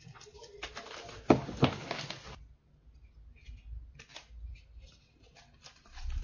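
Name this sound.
chalk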